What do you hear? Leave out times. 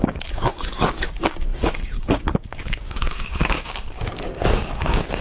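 Crushed ice being bitten and chewed close to a clip-on microphone: a dense, continuous run of crunches and crackles.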